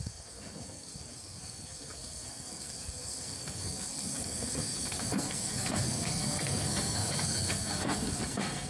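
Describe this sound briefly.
Small steam tank locomotive drawing slowly closer, its steam hiss growing louder.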